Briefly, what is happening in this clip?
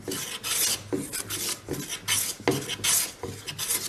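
Hand smoothing plane taking quick repeated strokes along a rough-sawn ash board, its freshly sharpened blade slicing off shavings on every pass.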